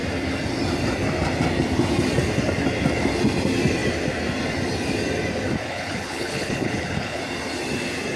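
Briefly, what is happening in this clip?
Cars of an intermodal freight train rolling past: a steady rumble of steel wheels on rail, rising and falling gently, with faint thin high tones from the wheels.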